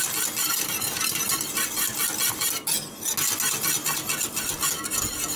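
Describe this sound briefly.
Wire whisk beating boiling chicken stock in a stainless steel saucepan, its wires clicking rapidly against the pan.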